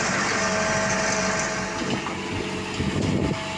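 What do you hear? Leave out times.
Komatsu PC75US mini excavator's diesel engine running under work as the arm digs and swings, with a whining tone that comes and goes.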